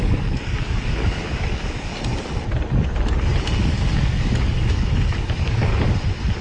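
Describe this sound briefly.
Wind buffeting the microphone over the rumble of mountain bike tyres rolling fast down a dirt flow trail. The noise eases briefly a few times.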